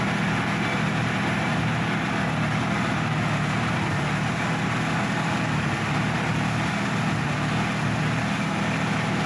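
Sonalika DI-50 RX tractor's diesel engine running steadily, heard from the driver's seat close to the bonnet.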